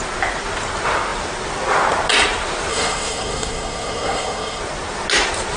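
Two short sharp taps against a small saucepan, about three seconds apart, as caster sugar is added to melted chocolate and butter, with faint soft rustling of the sugar going in before the first tap.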